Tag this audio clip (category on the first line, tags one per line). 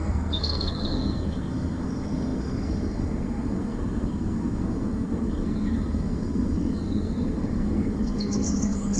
Soundscapes > Nature
alice-holt-forest
field-recording
meadow
natural-soundscape
nature
phenological-recording
raspberry-pi
soundscape